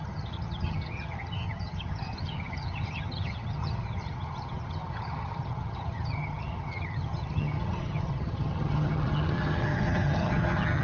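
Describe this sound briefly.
Small birds chirping and singing in quick, short notes over a low rumble.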